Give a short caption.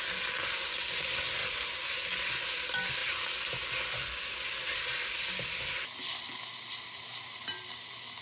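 Halved meatballs sizzling in olive oil in an enamelled Dutch oven as they are stirred, the utensil scraping and knocking against the pot now and then.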